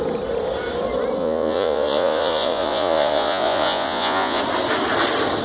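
Engine noise of a JF-17 Thunder fighter jet passing overhead, a steady, noisy rumble from its single turbofan, with crowd voices mixed in.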